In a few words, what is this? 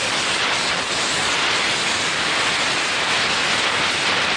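air blow gun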